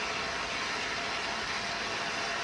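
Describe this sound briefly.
Peppercorn A1 Pacific steam locomotive 60163 Tornado, a three-cylinder 4-6-2, running slowly past at close range with a steady hiss of steam over the rumble of the train, and no distinct exhaust beats.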